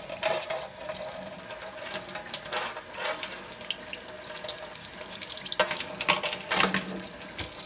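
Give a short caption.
Kitchen faucet's pull-out sprayer running into a stainless sink, water splashing as a dog's head collar is rinsed under it by hand.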